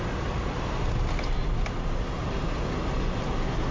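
Vehicle driving slowly over a snow-covered road, heard from inside the cabin: a steady low rumble of engine and tyres, with a couple of faint clicks about one and a half seconds in.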